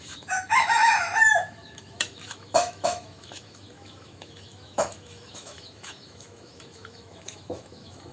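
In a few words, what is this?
rooster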